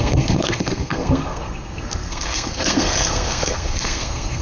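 Water sloshing and splashing, with scattered sharp knocks, from a hooked northern snakehead thrashing at the surface beside a small boat. The sharpest splashes and knocks come in the first second and a half, with a few more later.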